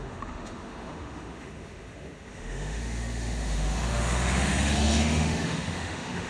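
A car driving past on a tarmac street: engine rumble and tyre noise swell from about two and a half seconds in, peak about two seconds later and fade near the end.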